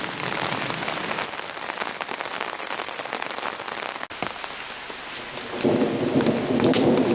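Steady rain-like hiss with scattered light crackles. A louder rumbling swell comes in about five and a half seconds in.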